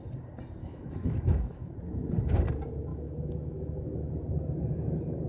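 Road and engine rumble heard from inside a moving car, with a couple of louder swells in the first half.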